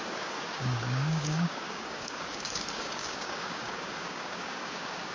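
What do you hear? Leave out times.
A river rushing steadily over a riffle.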